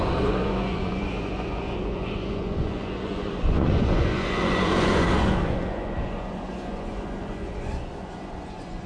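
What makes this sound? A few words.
motor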